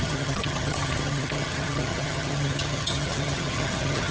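A few sharp light clicks and knocks, the loudest about half a second in, as cut fruit and sticks are set down on a steel display tray, over a steady low background rumble.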